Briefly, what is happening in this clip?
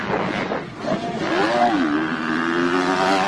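Motocross dirt bike engines revving hard on the track.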